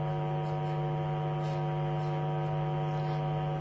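Steady low electrical buzz, a mains-type hum with many overtones, unchanging in pitch and level. It stops abruptly at the end.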